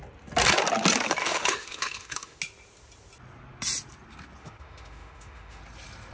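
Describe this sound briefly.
Large glass bottle full of cola pushed down concrete steps: a few light knocks as it tumbles.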